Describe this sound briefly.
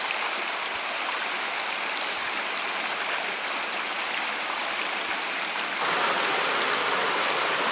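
Mountain stream rushing steadily over rocks and small cascades.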